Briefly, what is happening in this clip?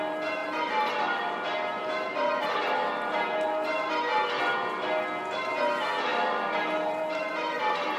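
Change ringing on a ring of eight church bells in a cathedral bell tower: the bells strike one after another without a break, their order shifting from row to row.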